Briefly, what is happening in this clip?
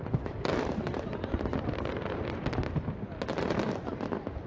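Aerial fireworks bursting in quick succession: a constant run of overlapping bangs and crackles.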